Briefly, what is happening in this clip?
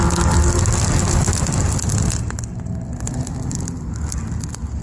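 A fire of dry sticks crackling in a steel fire pit, with many scattered sharp pops, over a low rumble that comes and goes.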